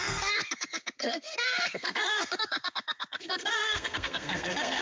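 A person laughing in a quick run of short ha-ha pulses, from about half a second in until nearly four seconds in.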